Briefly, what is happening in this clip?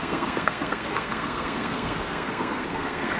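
Container freight train rolling past on the near track: a loud, steady rumble of wagons and wheels on the rails.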